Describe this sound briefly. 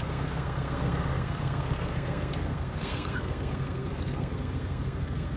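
Safari vehicle's engine idling steadily.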